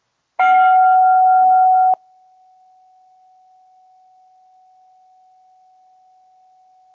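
A single chime struck about half a second in, ringing one clear note to close the minute of silent prayer. After about a second and a half the ring drops suddenly to a faint tail of the same note, which fades out near the end.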